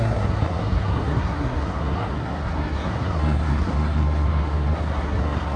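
Steady highway traffic noise from cars and trucks streaming along a multi-lane toll road, with a low rumble that swells slightly past the middle. No bus horn sounds.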